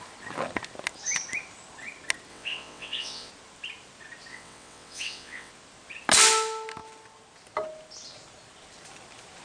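Small birds chirping in the canopy with short, rising calls, then a single loud gunshot from a hunting gun fired upward about six seconds in, followed by a briefer sharp sound about a second later.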